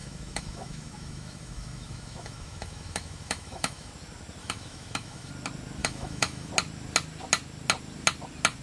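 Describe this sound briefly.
Claw hammer striking a bamboo and wooden stake frame as it is knocked together.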